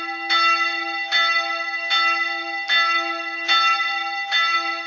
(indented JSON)
{
  "title": "Kalwaria Paclawska, Poland - (876) Bells",
  "date": "2021-12-25 12:15:00",
  "description": "Bells recording near the end of a mass.\nRecorded with Olympus LS-P4",
  "latitude": "49.63",
  "longitude": "22.71",
  "altitude": "456",
  "timezone": "Europe/Warsaw"
}